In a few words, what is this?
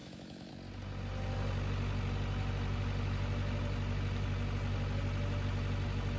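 diesel engine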